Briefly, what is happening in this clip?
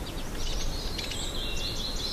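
Several small songbirds singing and chirping, with a low rumble underneath at times.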